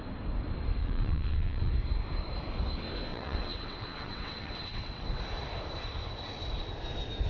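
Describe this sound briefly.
Boeing 727 trijet's engines on landing approach: a loud, steady jet rush over low rumble.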